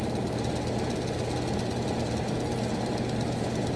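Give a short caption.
Miller E2 furnace running: a steady low hum with a rumble, even and unchanging throughout.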